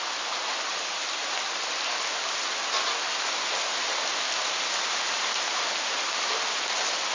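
Steady rain falling, with a few sharper drop ticks standing out around the middle.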